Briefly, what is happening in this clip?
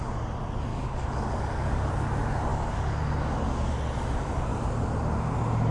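Freeway traffic passing close by: a steady rush of tyre and road noise.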